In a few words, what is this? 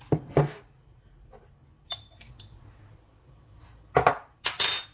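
spoon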